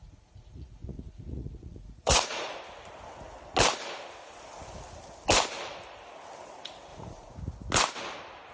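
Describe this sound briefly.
Springfield Armory XD .45 ACP semi-automatic pistol firing ten shots.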